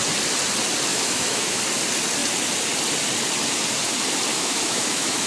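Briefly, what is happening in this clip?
Water running over the tiers of a fountain pool: a steady rushing wash that grows gradually louder.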